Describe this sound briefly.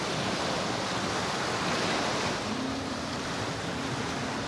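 Ocean surf.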